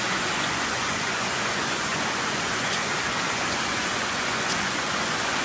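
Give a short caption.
Steady rushing of water cascading over rock.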